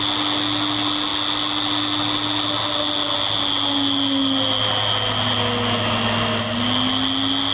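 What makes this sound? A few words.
rotary tool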